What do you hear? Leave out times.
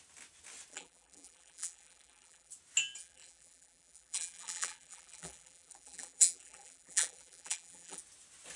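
Hand hammer striking a punch driven into glowing railroad-spike steel on a railroad-rail anvil, to open the axe's eye: sharp metallic strikes with a high ring. A few scattered blows come first.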